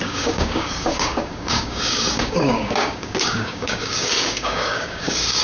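People breathing hard through the mouth, with hissing breaths and a short falling groan about halfway through, as they suffer the burn of extremely hot pepper-coated nuts. Sharp clicks are scattered throughout.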